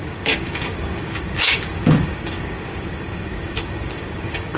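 Gorilla tape pulled and torn from the roll in a few short rips, with a light thump just after two seconds; then only faint handling ticks.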